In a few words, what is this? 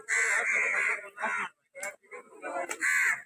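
bird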